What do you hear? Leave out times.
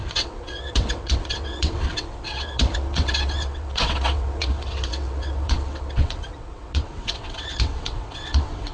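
Hand brayer rolling acrylic paint across a gel printing plate: a sticky, crackling sound with many irregular clicks as the roller works the tacky paint out.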